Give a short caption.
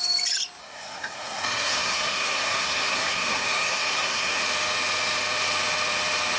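Metal lathe drilling into a brass workpiece with a twist drill.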